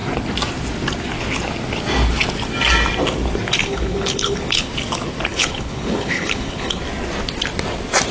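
Close-miked eating sounds: chewing and wet mouth clicks, mixed with light clicks of fingers picking food apart on a metal plate, scattered irregularly throughout.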